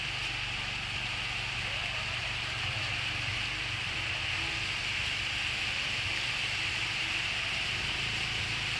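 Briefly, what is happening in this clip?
Clay brick-making extruder machine running steadily, a continuous mechanical hiss over a low hum.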